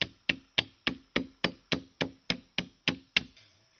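Bone chisel chopping into the wood of a shield being carved, in quick, even strokes about three and a half a second. The strokes stop about three seconds in, and one more strike comes shortly after.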